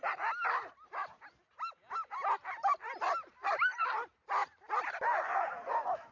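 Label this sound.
sled dogs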